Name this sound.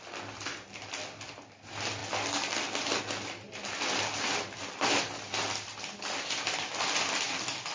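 plastic packaging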